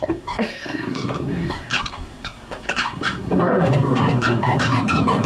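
Miniature schnauzer growling in play while tugging and mouthing a toy: a short low growl about half a second in, then a longer, louder growl from about halfway that stops just before the end, with sharp clicks scattered throughout.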